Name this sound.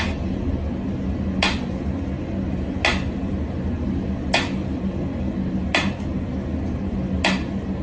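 metronome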